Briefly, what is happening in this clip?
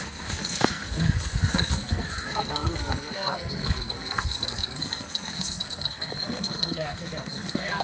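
A herd of Amritsari goats bleating, with several quavering calls, over hoof steps and shuffling on dry ground. A thin steady high tone runs underneath.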